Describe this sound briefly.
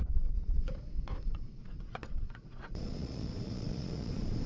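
Wind buffeting the microphone, with several light metal clinks as a folding metal windscreen is handled around a camp gas stove.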